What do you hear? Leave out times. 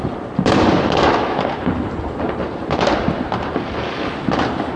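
Fireworks and firecrackers going off in an irregular, continuous run of bangs and crackling. A few sharper, louder bangs stand out above the rest.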